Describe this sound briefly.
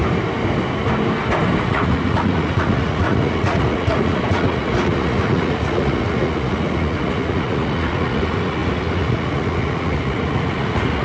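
Freight train of bogie coal hopper wagons rolling past, a steady rumble of wheels on rail.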